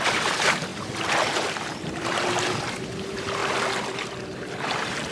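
Shallow floodwater sloshing and splashing as people wade through a flooded rice field, with a swish about once a second as their legs and a load pushed along the surface drive through the water. A faint steady drone runs underneath.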